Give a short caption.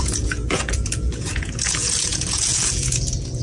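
Plastic packaging crinkling and rustling as it is pulled off fan parts by hand, with sharp crackles and tearing-like rips. It is dense for most of the time.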